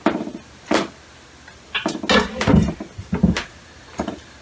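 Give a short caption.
Scattered knocks and clatters of a chef's knife and hands on a wooden butcher-block cutting board.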